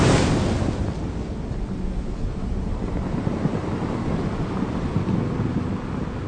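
Ocean surf: a wave breaks loudly at the start and eases off within about a second, followed by a steady rush of surf and wind.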